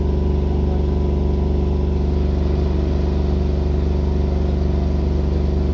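A nearby vehicle engine idling with a steady, even hum that does not change in pitch or level.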